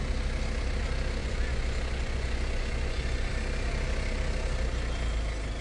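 Engine running with a steady low rumble, easing slightly near the end.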